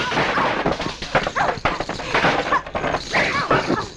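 Fight-scene soundtrack of short, high-pitched yells and grunts from women fighters, mixed with sharp punch and kick hit effects in quick succession.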